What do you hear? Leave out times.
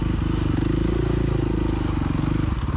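Dirt bike engine running under load on a rough trail, the revs rising and falling repeatedly with the throttle.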